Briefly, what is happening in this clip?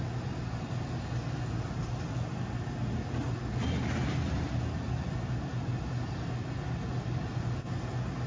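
A steady low rumble and hiss like a running vehicle.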